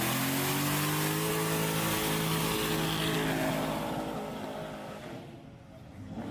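A car engine revs up and holds steady high revs under a broad hiss, then fades away over the last couple of seconds as the car pulls off.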